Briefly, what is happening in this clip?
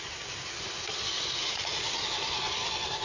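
Small electric motor and gearbox of a radio-controlled scale truck whining, its pitch rising and falling as the throttle changes, with a few sharp clicks.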